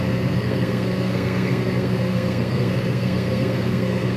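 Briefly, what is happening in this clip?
Steady low hum, unchanging.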